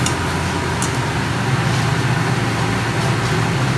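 Steady hum and fan noise of a portable induction hob running under a saucepan, with a few light clicks of a metal spoon against the pan in the first second.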